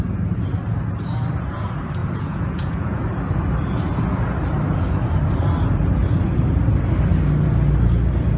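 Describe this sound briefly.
Steady low rumble with a few scattered sharp clicks.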